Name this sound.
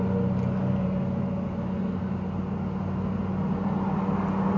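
motor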